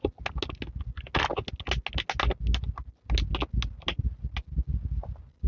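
Thin plastic pouch crinkling and crackling as it is squeezed and pulled by hand: a quick, irregular run of sharp crackles that thins out and stops about four seconds in.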